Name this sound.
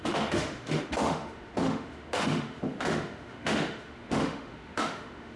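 knocking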